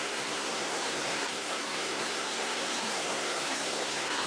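Steady rushing of a nearby stream, with a couple of faint light clicks about one and a half seconds in and again near the end.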